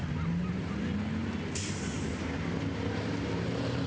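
Truck engines running, their pitch rising and falling, with a short sharp hiss about one and a half seconds in.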